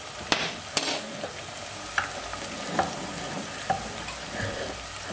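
An onion-and-tomato base with spices sizzling in oil in a stainless steel pot. A few sharp knocks of a stirring spoon against the pot stand out over the steady hiss.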